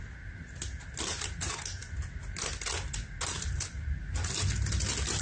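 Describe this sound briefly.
Steel head gasket for a Ford 4.6 four-valve V8 clicking and scraping against the head studs and block deck as it is lowered over the studs into place. The light, irregular metallic clicks and rasps are scattered over most of the time, with a faint steady high hum underneath.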